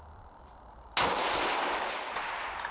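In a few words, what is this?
rifle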